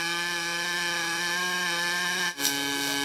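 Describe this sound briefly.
A pulsed MIG welding arc on a Migatronic machine buzzing steadily. The audio switches several times between PowerArc Pulse and regular pulse welding, which buzz at different pitches.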